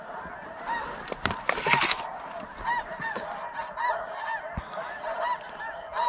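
A large flock of snow geese calling in flight, many short, arched honks overlapping without pause, the whole flock having lifted off at once. A short burst of noise stands out about one and a half seconds in.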